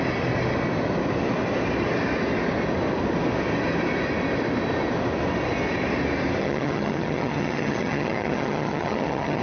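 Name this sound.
freight train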